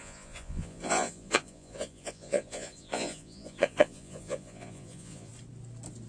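Metal spoon stirring chilli paste in a mortar, clicking and scraping against its sides in a run of irregular taps; the sharpest tap comes about four seconds in.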